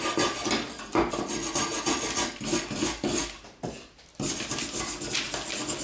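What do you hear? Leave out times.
Wire brush scrubbing surface rust off a steel leghold trap in rapid back-and-forth strokes, with a few brief pauses.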